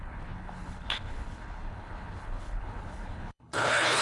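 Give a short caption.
Wood blocks knocked and shifted at a miter saw.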